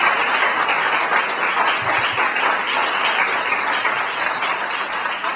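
Audience applauding at the close of a talk: dense, steady clapping that slowly dies away toward the end.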